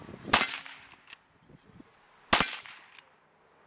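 Two lever-action rifle shots about two seconds apart, each followed by a few faint short clicks.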